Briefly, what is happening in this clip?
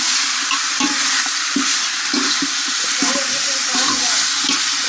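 A metal spoon stirring chicken pieces sautéing in oil in an aluminium pot.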